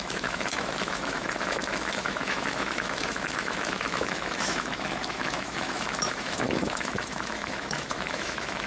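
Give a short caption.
Pot of spicy braised mackerel stew bubbling steadily.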